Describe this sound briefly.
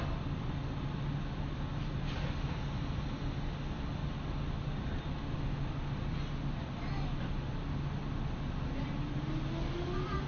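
Nankai electric train standing at a platform with a steady low hum.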